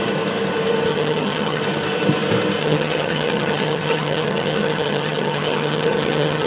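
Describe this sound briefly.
Electric tilt-head stand mixer running at full speed, a steady motor hum with a held whine, its beater whipping butter and eggs for a cake batter in a steel bowl.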